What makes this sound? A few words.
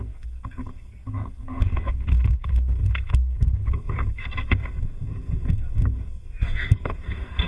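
wind noise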